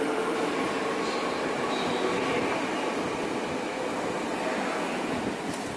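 NS yellow double-deck electric train passing close by and moving away on the track: a steady rumble of wheels on rail, with a faint steady hum from the train's motors.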